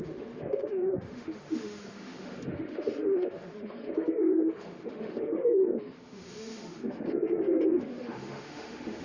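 Domestic pigeons cooing in a small tiled room, low warbling coos following one another every second or so.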